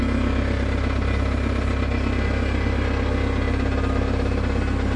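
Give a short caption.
An engine idling steadily.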